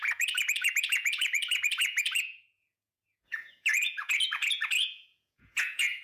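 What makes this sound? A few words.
bulbul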